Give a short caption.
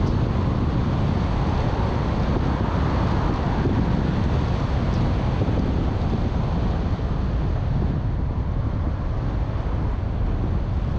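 Steady road and wind noise of a car driving: a low, even rumble with wind buffeting the microphone.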